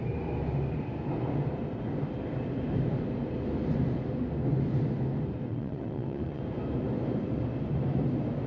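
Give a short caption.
Taipei Metro C321 train running in a tunnel, heard from inside the car.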